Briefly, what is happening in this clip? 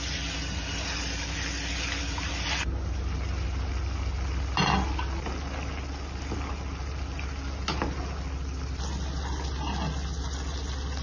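Kitchen cooking sounds: a wooden spoon scraping and stirring chopped lamb liver in a nonstick frying pan, with knocks of pans and dishes.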